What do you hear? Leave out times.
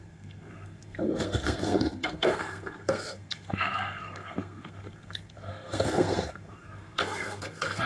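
Eating ramen broth from a metal spoon.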